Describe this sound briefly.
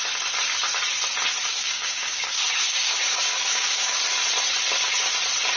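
Katla fish pieces, rubbed with salt and turmeric, sizzling loudly as they fry in hot mustard oil in a kadai.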